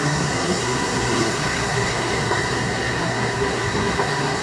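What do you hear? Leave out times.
Brown & Sharpe 618 Micromaster hydraulic surface grinder running: a steady hum from the spindle motor and the hydraulic pump, which has new bearings, as the table traverses under hydraulic feed.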